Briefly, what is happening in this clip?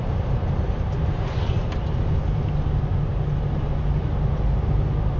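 Heavy truck's diesel engine running at a steady cruise with road noise, a continuous low rumble that holds even throughout.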